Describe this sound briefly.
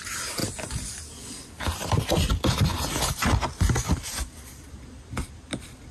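Paper and card rustling and sliding as album inserts and photocards are handled, with a few light taps as they are set down, in short scattered bursts.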